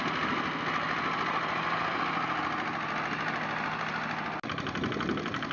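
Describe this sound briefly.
Single-cylinder diesel engines of Kubota two-wheel tractors chugging steadily under load as they pull rice-laden trailers through deep mud.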